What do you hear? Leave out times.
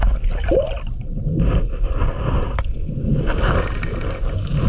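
Water sloshing and gurgling, with a few sharp clicks.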